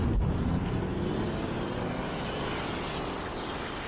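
Road traffic noise heard from a moving bicycle, a steady rush of passing cars that slowly fades, with a single low thump about half a second in.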